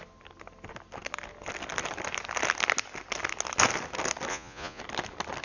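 Plastic mailer bag crinkling and rustling as it is pulled open by hand, with a sharper crackle about three and a half seconds in. It starts quieter and grows busier after about a second.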